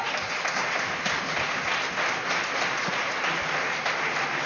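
An audience applauding, starting suddenly and keeping up at a steady level.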